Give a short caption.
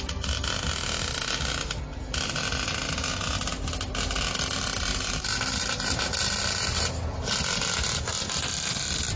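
Wire-feed (MIG) welder running a bead on a steel trailer frame: a steady crackling arc hiss, broken by a few short pauses between welds.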